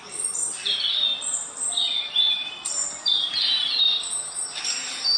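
Small birds chirping in quick, repeated high calls, played from a CatTV bird video through an Amazon Echo Show's speaker.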